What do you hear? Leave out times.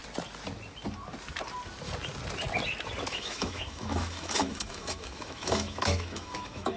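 Scattered knocks, clicks and scrapes of hands working PVC drain pipe and fittings among loose rubble in a trench.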